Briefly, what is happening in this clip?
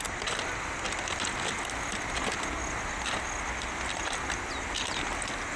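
Footsteps crunching on the loose stone ballast of a railway track, irregular steps with a couple of pauses, over a steady background hiss.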